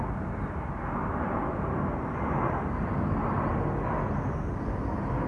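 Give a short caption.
C-17 Globemaster's four turbofan engines heard from below as the transport flies low overhead: a steady, deep jet rumble that swells and eases slightly as it passes.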